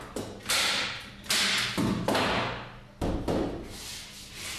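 Hand staple gun firing staples through canvas into a wooden stretcher bar: six sharp shots at an uneven pace over about three seconds, then quieter.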